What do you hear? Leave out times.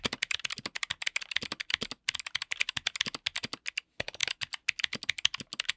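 Fast typing on a keyboard with Chosfox x Kailh Arctic Fox clicky switches, GMK doubleshot ABS keycaps, an FR4 plate and an aluminium case: a dense patter of sharp switch clicks and key bottom-outs.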